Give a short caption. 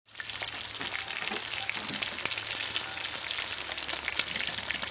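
Chicken pieces deep-frying in hot oil in a pan.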